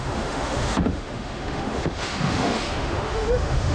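Wind and water noise rushing over an action camera's microphone as it moves fast over the water, with two sharp knocks about a second apart.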